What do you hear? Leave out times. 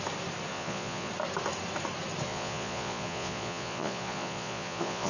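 Wet grated cucumber dropping and being pushed into a stainless-steel mesh strainer: faint soft pattering and a few light taps of the glass container on the strainer, over a steady faint hiss.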